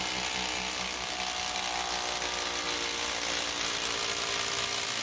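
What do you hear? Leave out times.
Cordless impact driver on high speed, hammering continuously as it drives a 12-inch construction screw into wood. Its pitch sags slightly as the screw sinks deeper.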